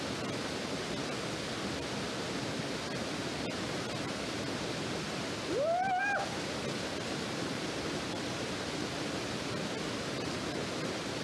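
Waterfall pouring steadily into a pool. About five seconds in, a man gives one short yell that rises in pitch.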